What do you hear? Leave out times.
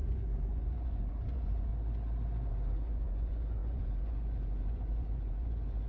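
Engine and road noise heard inside a truck's cab.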